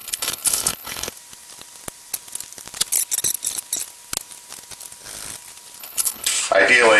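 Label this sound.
sanding stick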